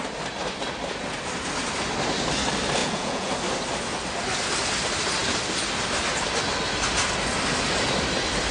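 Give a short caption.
CN mixed freight train of boxcars and tank cars rolling past close by: a continuous rolling noise of steel wheels on rail, with the rapid clickety-clack of wheels crossing rail joints.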